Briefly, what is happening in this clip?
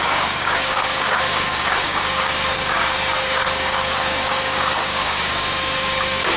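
Canister vacuum cleaner running with a steady whine as the floor head is pushed back and forth over the floor and rug.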